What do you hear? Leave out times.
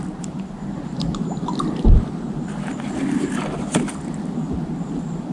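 A few sharp knocks and clicks over a faint, quiet outdoor background.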